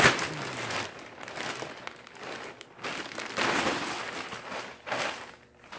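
Clear plastic packaging bag crinkling and rustling as it is handled and pulled open, in irregular bursts, loudest just after the start.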